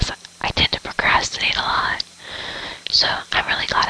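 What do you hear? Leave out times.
A person whispering in short phrases broken by pauses.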